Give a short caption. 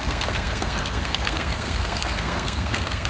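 Light rain falling: a steady patter with scattered drop ticks, over a steady low rumble.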